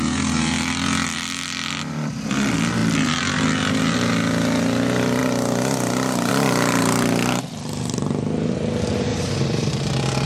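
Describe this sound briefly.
Vintage motocross motorcycle engines revving hard on a dirt track, their pitch rising and falling as the riders open and close the throttle, with more than one engine heard at once.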